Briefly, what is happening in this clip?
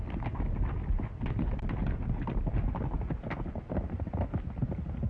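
Horses galloping.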